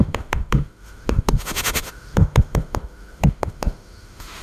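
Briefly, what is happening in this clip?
A hand scrubbing shampoo lather through a wet golden retriever's coat.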